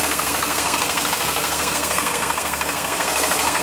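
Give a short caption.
Single-cylinder diesel engine running steadily with an even low pulse, driving a MAKTANI MT212 rice mill as it hulls paddy, with a steady hiss of grain and husk moving through the machine.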